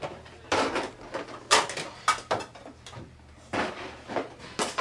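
Plastic toys and a plastic bin knocking and clattering in an irregular string of bangs and rattles, about seven of them.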